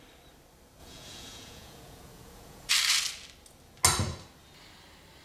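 Cumin seeds poured from a measuring spoon into a stainless steel mixer-grinder jar, landing on dried red chillies and coriander seeds with a short rustling hiss about two and a half seconds in, followed a second later by a single sharp knock.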